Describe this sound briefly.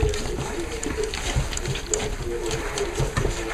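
A litter of young puppies eating weaning food from a shared dish: a continuous overlapping chorus of small grunts and whines from several pups at once, with wet lapping and smacking clicks.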